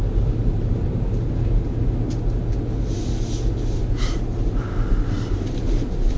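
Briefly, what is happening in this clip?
Steady low rumble of road and wind noise inside a moving Tesla Model S P100D cabin.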